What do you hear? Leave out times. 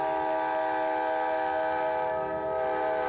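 Railroad crossing bell ringing fast and steadily at an active grade crossing.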